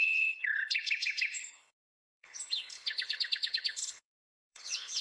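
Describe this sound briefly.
Sikatan londo singing.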